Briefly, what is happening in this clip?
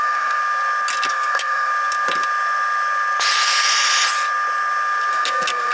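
Pneumatic air chisel hammering continuously, cutting rusted sheet metal out of a truck bed's tail panel, with a few louder stretches.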